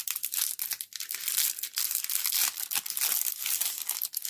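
Clear plastic cellophane sleeve around a makeup brush crinkling continuously as fingers work at it to get it open, a dense, irregular rustle.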